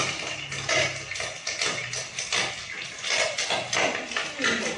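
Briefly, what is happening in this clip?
Cookware lids clinking and clattering: a glass lid and a domed stainless-steel lid being lifted off and set on a frying pan, with a string of short knocks.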